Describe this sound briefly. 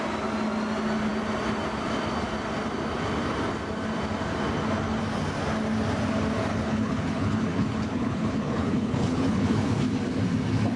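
ČD class 471 CityElefant double-deck electric multiple unit pulling away from a platform: a steady electrical hum.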